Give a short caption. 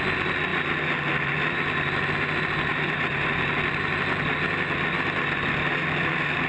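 Quadcopter's electric motors and propellers running in flight, a loud steady buzz picked up by the onboard camera, its pitch shifting a few times as the motors speed up and slow down.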